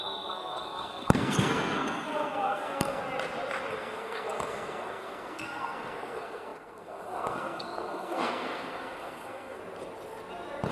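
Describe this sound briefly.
Sharp, echoing thuds of a futsal ball being kicked and hitting the floor, goal and walls, about half a dozen over the stretch, ringing in a large reverberant sports hall, with indistinct voices in between.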